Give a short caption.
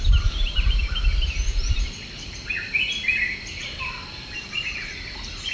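A chorus of wild birds calling, with many short chirps and whistled notes from several birds scattered through the whole stretch, over a steady high thin tone.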